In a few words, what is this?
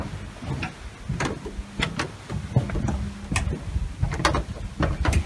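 taps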